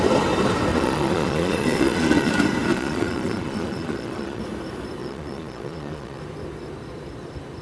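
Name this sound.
commuter train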